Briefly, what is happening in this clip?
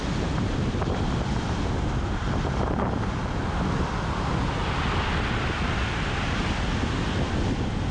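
Wind buffeting the microphone of a camera on a bicycle speeding downhill: a steady rush of wind noise, heaviest in the bass.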